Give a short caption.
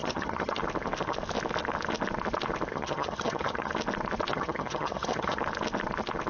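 Water boiling, a steady dense bubbling.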